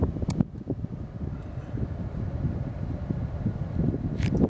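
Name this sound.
microphone wind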